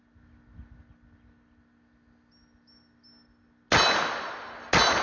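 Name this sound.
pistol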